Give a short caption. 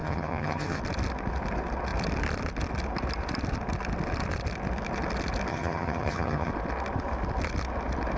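Steady rushing noise of a bicycle ride on asphalt: wind buffeting the camera microphone over tyre noise, with a few short knocks from bumps in the path.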